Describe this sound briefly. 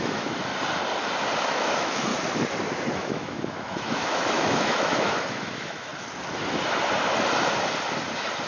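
Sea surf washing onto a beach.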